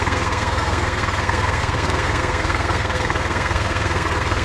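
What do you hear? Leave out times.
UTB 650 tractor's diesel engine running steadily, a constant low hum.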